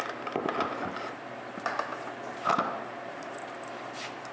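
A few wooden knocks and clunks as a plywood bandsaw wheel with a ball-bearing hub is fitted back onto its shaft, the loudest a little under three seconds in, over a steady hum.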